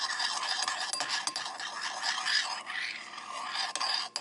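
Metal spoon stirring a wet glue-and-borax slime mixture in a ceramic bowl, scraping around the sides with a few sharp clinks against the bowl.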